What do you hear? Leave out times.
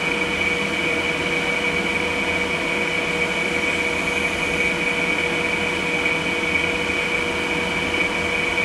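A steady mechanical hum with a constant high whine, unchanging throughout.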